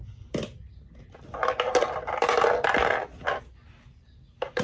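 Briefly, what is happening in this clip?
Chunky plastic shapes rattling and clattering inside a hollow plastic shape sorter as it is shaken and tipped.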